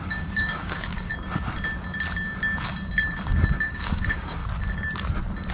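A small bell on a bird dog's collar jingling in quick, irregular rings as the dog moves through the grass, over a low steady rumble.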